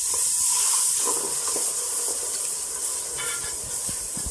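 Milk poured into a hot roux of ghee, oil and flour, sizzling loudly the moment it hits the pan and fading as it is stirred in with a silicone spatula.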